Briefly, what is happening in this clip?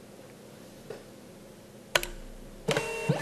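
Dymo LabelWriter 450 Twin Turbo thermal label printer printing a label.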